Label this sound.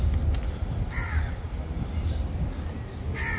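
crow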